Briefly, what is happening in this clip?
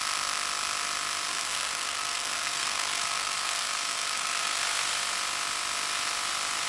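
Steady hiss and static from the audio channel of a 1.2 GHz analog FPV video link.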